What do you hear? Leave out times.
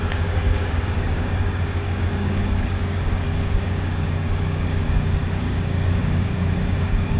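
Steady low hum with a light hiss, the background noise of the recording.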